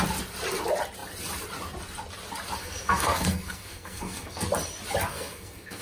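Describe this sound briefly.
Water splashing and sloshing in a bathtub as a wet Alaskan malamute is scrubbed and moves his legs, in several separate splashes.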